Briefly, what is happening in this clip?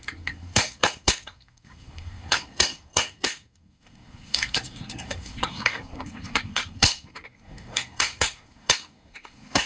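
Hammer blows on a steel punch working the rivets of a truck brake shoe while its lining is changed.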